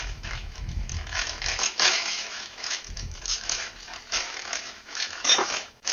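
Plastic bag of frozen peas crinkling and rustling in irregular crackles as it is worked open by hand and with a knife.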